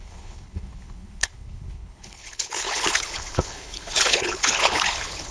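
Water splashing as a black bass thrashes at the surface right beside a kayak, in bursts from about two and a half seconds in. A single sharp tick comes a little before the splashing starts.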